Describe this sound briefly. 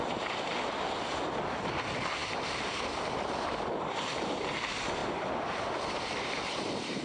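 Steady rushing noise of skis sliding and scraping over the snow during a downhill run, mixed with wind buffeting the microphone.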